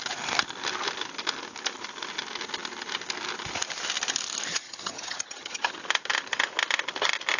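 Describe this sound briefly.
A swarm of Hexbug Nano vibrating toy bugs buzzing and rattling as they skitter over the plastic floors, walls and tubes of their habitat.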